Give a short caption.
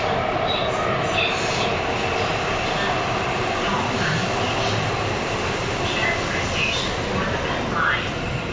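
Taipei Metro C371 train running through a tunnel, heard from inside the car: a steady rumble of wheels and running gear.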